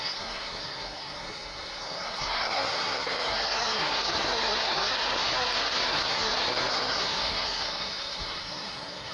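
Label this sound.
ocean waves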